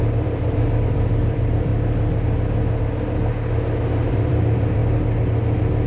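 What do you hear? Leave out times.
Crane truck's engine running steadily with a low hum, powering the knuckleboom crane as it holds a load.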